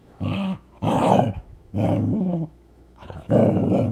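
Poodle growling over her bone in four short bursts, a sign of possession aggression (resource guarding).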